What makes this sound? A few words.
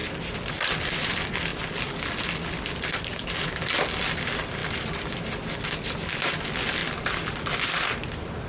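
plastic packaging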